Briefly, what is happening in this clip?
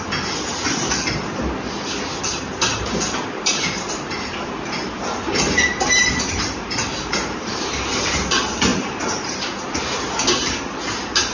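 Cutlery clinking and scraping against plates as several people eat noodles, in scattered short clicks.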